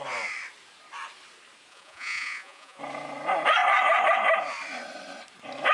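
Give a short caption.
A dog barking repeatedly at its own reflection, taking it for another dog: about a dozen barks with pauses between, some short and some long and drawn out.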